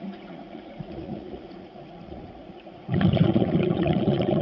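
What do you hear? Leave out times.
Scuba diver breathing through a regulator underwater.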